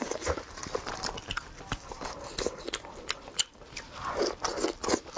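Close-miked eating sounds of steamed chicken: wet chewing, lip smacks and sucking, with many sharp clicks.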